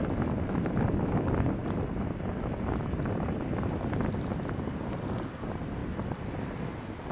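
Wind buffeting a bike-mounted camera's microphone while cycling at speed, mixed with road and traffic noise; the rush is strongest in the first couple of seconds and eases slowly as the bike slows.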